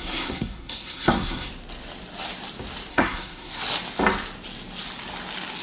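Crinkly wrapping rustling as it is pulled and unwrapped from a drinking glass, with a few sharp handling knocks, the loudest about a second in.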